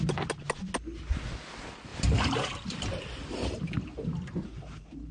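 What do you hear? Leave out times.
A quick run of clicks and knocks.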